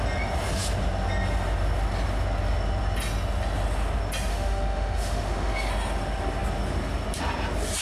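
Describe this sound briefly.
A freight train rolls past close by, its hopper and tank cars' wheels clicking over the rail joints with some flange squeal.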